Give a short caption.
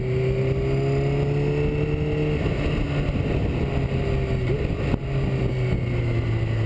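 Motorcycle engine running at road speed under a steady rush of wind.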